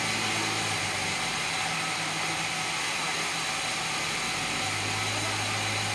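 Sawmill saw machinery running steadily: a loud continuous drone with a low motor hum under a hiss, the hum growing stronger about four and a half seconds in.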